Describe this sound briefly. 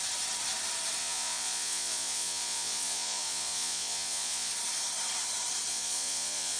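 Compressed-air blast nozzle in a sandblasting cabinet, firing abrasive at a metal casting: a loud, steady hiss that goes on without a break.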